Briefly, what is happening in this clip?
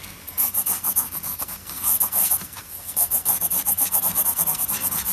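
Pencil drawing on paper in quick short strokes, in a few runs with brief pauses between them.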